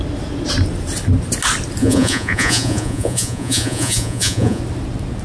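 Footsteps on a hardwood floor: faint, irregular light clicks and taps in a quiet small room.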